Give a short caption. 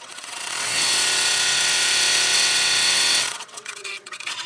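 Baby Lock Enterprise ten-needle embroidery machine sewing the satin-stitch border, its motor running at a steady speed.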